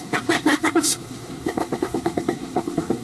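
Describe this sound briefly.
Mechanical pencil scratching on drawing paper in quick, rapid sketching strokes.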